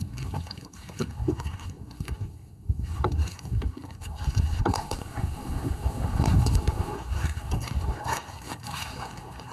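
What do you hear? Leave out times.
A wooden paddle working a small wooden outrigger canoe: water splashing and lapping along the hull, with irregular sharp knocks of the paddle against the boat.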